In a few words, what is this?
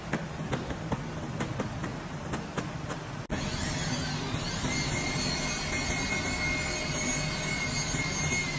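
pressure washer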